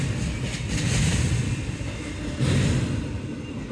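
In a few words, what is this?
freight train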